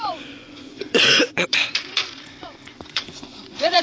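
A single loud cough close to the microphone about a second in, followed by a few sharp clicks, among voices.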